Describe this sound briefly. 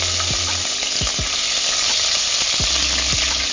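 Chopped garlic and green chillies sizzling in hot oil in a non-stick kadhai, stirred with a silicone spatula.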